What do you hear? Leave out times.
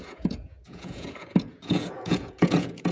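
Fingers digging and scooping through thick freezer frost, making a series of irregular crunching scrapes.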